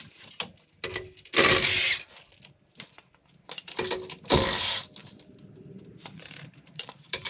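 Cordless impact wrench spinning out the clutch pressure-plate bolts in two short bursts, about one and a half seconds in and again near four and a half seconds, with light metal clicks between.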